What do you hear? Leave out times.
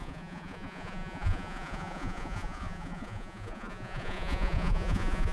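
Small waves breaking and washing up a sandy beach as a steady hiss.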